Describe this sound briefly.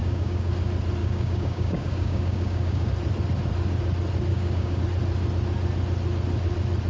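River ferry's engine running steadily under way, a constant low drone.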